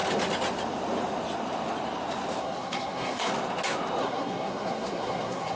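Running noise of a limited express train heard from inside the passenger car: a steady rumble of wheels on rails. A rapid patter of light clicks comes near the start, and a few sharp clacks follow, the two loudest close together about three and a half seconds in.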